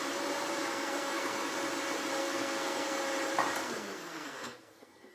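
Vitamix blender motor running steadily at speed, blending herbs and olive oil. About three and a half seconds in it is switched off and the motor spins down with a falling whine that fades out.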